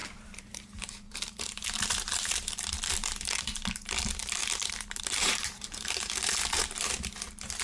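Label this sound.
card pack wrapper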